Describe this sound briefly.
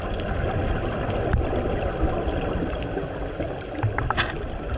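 Steady muffled underwater noise recorded on a scuba dive.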